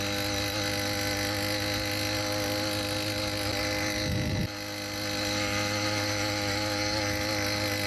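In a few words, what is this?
bicycle engine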